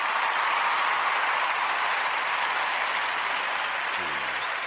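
Crowd applause, a steady wash of clapping throughout. About four seconds in, a low pitched sound slides in beneath it.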